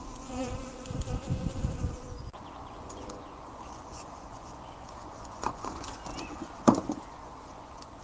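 Honeybees buzzing among flowering willow catkins, a wavering hum. After a cut the buzz goes on more faintly at an open hive, with a few sharp knocks as the hive lid and boxes are handled, the loudest about six and a half seconds in.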